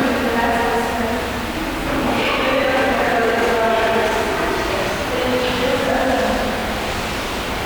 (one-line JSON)
{"title": "Brussel-Congres, Brussel, België - Brussel Congres Entry Hall", "date": "2019-01-31 10:51:00", "description": "Entry hall of the semi-abandoned Brussel-Congres train station. Trains in the tunnels below, a creaking door leading to the tracks where workmen are working. Towards the end, the climate protesters arrive outside.", "latitude": "50.85", "longitude": "4.36", "altitude": "31", "timezone": "GMT+1"}